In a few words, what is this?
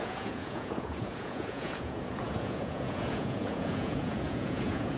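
ocean waves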